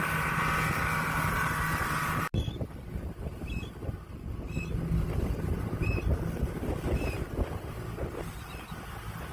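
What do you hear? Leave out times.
Motorboat engine running steadily under way, with water rushing and wind on the microphone.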